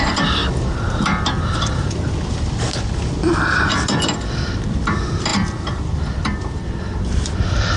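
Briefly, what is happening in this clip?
A wrench turning the front toe adjustment under an SUV: irregular metallic clicks and clinks of the tool on the steering linkage as the toe-in is being reduced.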